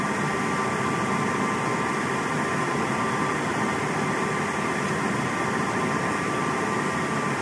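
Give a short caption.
Hobart FTN rack conveyor dishwasher running: a steady rush of water spray and pump noise with a faint high whine running through it.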